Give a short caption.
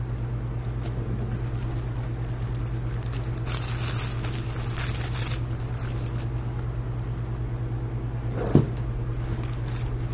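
Clear plastic wrap crinkling and rustling as it is handled and wrapped around a boxed teddy bear, louder in a couple of stretches.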